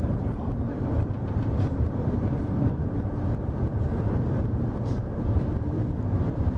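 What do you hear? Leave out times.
A Mersey ferry's diesel engines running with a steady low rumble, mixed with wind buffeting the microphone and water churning past the hull.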